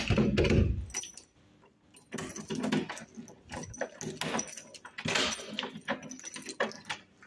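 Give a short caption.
Keys jangling on a keyring and a door lock clicking as a key is turned in a wooden door, with knocks of the door being handled.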